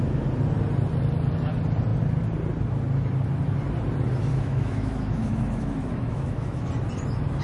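A steady low engine hum runs throughout, with faint voices in the background.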